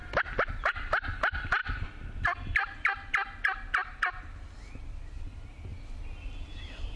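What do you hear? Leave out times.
Wild turkey toms gobbling loudly and close by from the roost, in three long rattling bouts that overlap like several birds answering one another.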